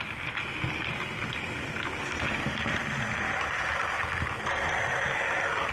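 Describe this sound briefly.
OO gauge model train running along the track: a steady whirr with many small irregular clicks and rattles of the wheels on the rails.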